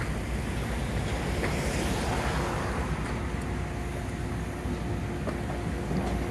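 High-reach demolition excavator working the top of a brick wall: a steady low diesel rumble with a faint steady hum, a few sharp knocks, and a broad rush of noise about one and a half to two and a half seconds in.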